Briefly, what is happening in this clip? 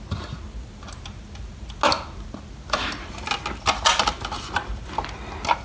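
Plastic party cups handled on carpet: scattered light taps, clicks and rustles of thin plastic as they are picked up, tipped and set down.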